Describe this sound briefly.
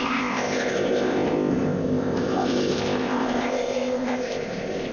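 Several sports-prototype and GT3 race cars passing at speed, their engine notes overlapping and rising and falling in pitch, with quick steps in pitch as they change gear.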